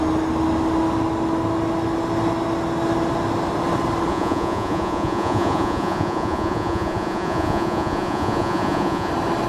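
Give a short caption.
Cummins N14 six-cylinder diesel of a crane truck running at raised speed to drive the crane hydraulics.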